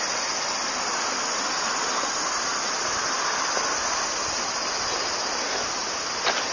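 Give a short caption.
A steady, high-pitched chorus of insects.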